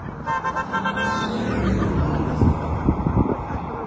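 A car horn sounding in a quick run of short toots about half a second in, lasting about a second, followed by the sound of a passing vehicle.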